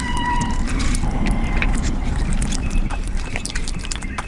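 Close-miked eating sounds: chewing with wet mouth clicks and smacks, and fingers working rice and meat on a metal platter. A thin steady tone runs through about the first second.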